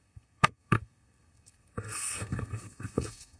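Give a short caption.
Footsteps on loose rock and gravel: a few sharp stone clicks.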